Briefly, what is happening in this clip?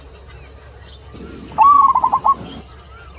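Zebra dove (perkutut) cooing.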